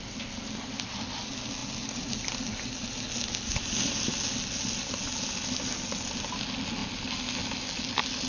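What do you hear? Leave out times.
Hamburger patties sizzling in an aluminium foil pan on the grate of a wood-fired rocket stove, a steady hiss with occasional small pops.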